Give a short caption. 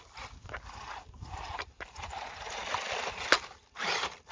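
WLToys 12427/12428 RC buggy's electric motor and gearbox whirring in stop-start bursts as it crawls over concrete rubble, tyres scrabbling on the rock.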